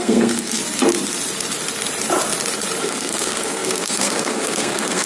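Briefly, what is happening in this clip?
Spiced milkfish broth boiling in a stainless steel pot, a steady bubbling sizzle with fine crackle: the fish is being boiled in water and spice paste before the coconut milk is added.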